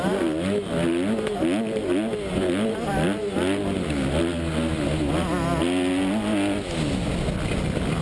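Honda 250 motocross bike engine revving hard under racing load. Its pitch climbs and drops over and over with throttle and gear changes, then falls lower and steadier near the end.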